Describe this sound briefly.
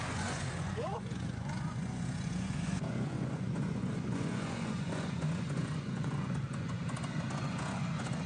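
Twin-shock trials motorcycle engine running at low revs while the bike picks its way slowly through the section.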